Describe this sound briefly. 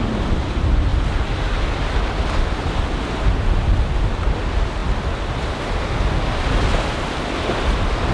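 Wind on the microphone and the wash of waves, with the low hum of a motor yacht's engines.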